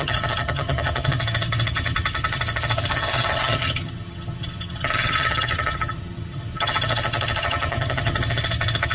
berlin, friedelstraße: gaszähler - the city, the country & me: gas meter
the city, the country & me: january 8, 2011